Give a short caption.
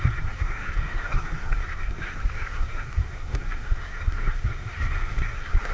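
Mountain bike rolling over a dirt trail, heard through a chest-mounted GoPro: a constant, uneven low rumble of wind and trail vibration, with a steady higher-pitched drone above it.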